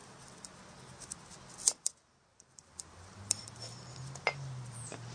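Light clicks and knocks of a phone camera being handled and moved, over a low steady hum that grows louder in the second half.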